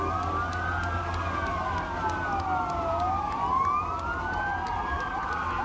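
Several police car sirens wailing at once, their slow rising and falling tones overlapping out of step. Near the end one switches to a faster yelp. A steady low hum runs underneath.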